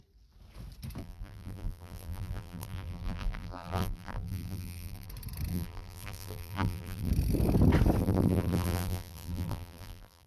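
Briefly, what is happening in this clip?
Mountain bike rolling down a rough rocky dirt trail: frame and handlebars rattling and knocking over rocks and roots, with wind rumbling on the microphone.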